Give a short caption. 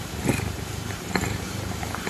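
Calico cat purring steadily and faintly while being stroked, a low, even rumble throughout, with a few faint rustles.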